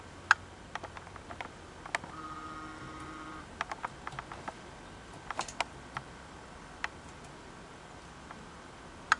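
Laptop keyboard being typed on slowly, one key at a time: sparse, irregular faint clicks. A short faint steady tone lasts about a second, about two seconds in.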